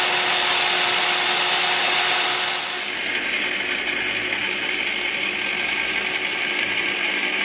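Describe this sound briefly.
Benchtop drill press running with a steady motor whine while a flat file is held against a piece spinning in its chuck.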